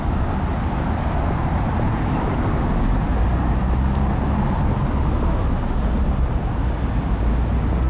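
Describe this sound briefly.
City street traffic noise.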